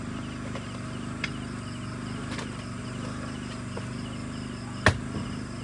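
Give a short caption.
A few sharp, irregular chopping strikes of a blade on wood.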